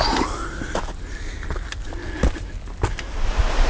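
Wind rumbling on the microphone outdoors, with a few sharp clicks of footsteps on rock in the second half.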